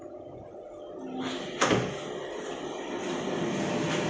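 A door being opened: a short rustle, then a single sharp click about two seconds in, followed by a steady hiss of room noise that grows toward the end.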